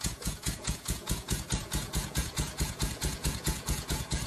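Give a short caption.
Power hammer running.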